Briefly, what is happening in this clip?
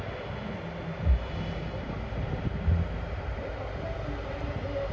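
Jet airliner engines running at taxi power, a steady low rumble.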